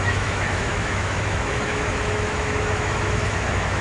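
Steady low outdoor rumble with no distinct events, and a faint held tone in the middle.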